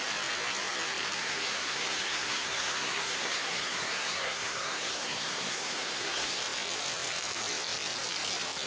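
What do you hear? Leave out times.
Heavy rain falling steadily on concrete paving, road and garden foliage: an even hiss that keeps up without a break.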